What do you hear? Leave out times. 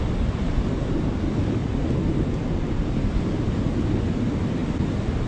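Steady wind rumble on the microphone over surf washing onto a rocky reef, a constant low noise with no separate events.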